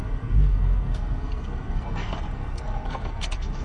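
Car moving, heard from inside the cabin: a steady low road and engine rumble that swells about half a second in, with a few faint rustles and clicks.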